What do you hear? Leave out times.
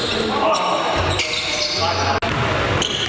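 Live sound of an indoor basketball game: a basketball bouncing on a hardwood gym floor, with players' voices calling out indistinctly, echoing in a large gymnasium.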